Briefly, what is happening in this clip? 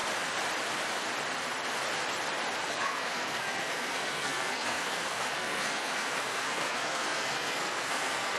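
Heavy rain falling steadily: an even hiss of a downpour with no single drops or thunder standing out.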